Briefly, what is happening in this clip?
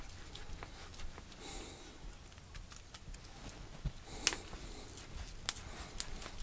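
Small screwdriver prying and scraping at an old lamp switch as it is taken apart, making a string of sharp little clicks and ticks.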